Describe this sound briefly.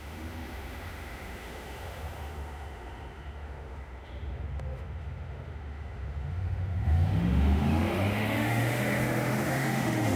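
City street traffic rumbling.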